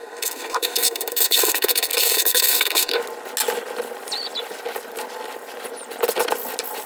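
Gloved hands mixing and kneading bicarbonate of soda in a plastic bowl: a dense crackling and rustling of powder and disposable gloves, with one sharp knock about three seconds in, then quieter crackles.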